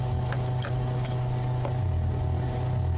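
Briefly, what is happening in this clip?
A boat engine running steadily at idle with an even, pitched hum.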